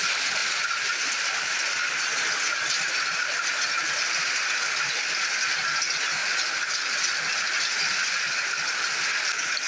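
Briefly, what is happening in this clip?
Heavy hailstorm with rain: hail and rain pouring down and pelting the ground, a dense, loud, steady patter that does not let up.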